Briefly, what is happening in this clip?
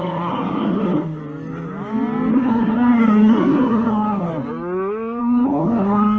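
A herd of black beef cattle mooing, with several long calls overlapping one after another.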